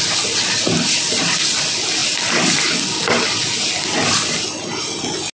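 Chopped spinach sizzling in hot oil in a stainless steel pan, stirred and scraped with a wooden spoon as it is sautéed. There is a sharper knock of the spoon about three seconds in, and the sizzle drops quieter after a brief break near the end.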